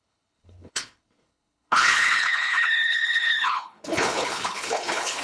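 A short thump about half a second in, then a loud, shrill scream held for nearly two seconds. After a brief break, a second, rougher scream-like burst of noise cuts off suddenly.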